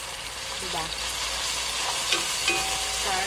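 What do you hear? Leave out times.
Canned sardines in tomato sauce sizzling in a hot wok with browned garlic and onion, a spatula stirring and scraping them against the pan: the fish is being sautéed before water goes in.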